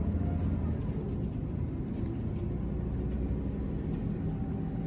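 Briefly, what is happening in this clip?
City bus heard from inside the cabin, pulling away and accelerating: a steady engine and drivetrain rumble.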